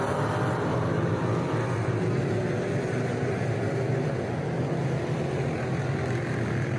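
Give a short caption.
Street stock race cars running at speed on a dirt oval, their engine note rising and falling as they pass.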